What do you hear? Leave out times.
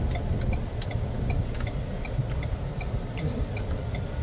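Ford Ranger Wildtrak's 3.2-litre five-cylinder diesel idling, heard from inside the cab as a steady low rumble.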